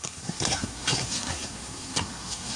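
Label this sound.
cordless ratchet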